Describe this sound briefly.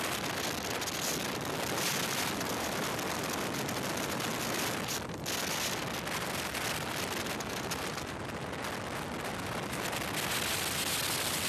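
Bass boat running at speed across open water: a steady, loud rush of wind over the microphone mixed with outboard engine and water noise.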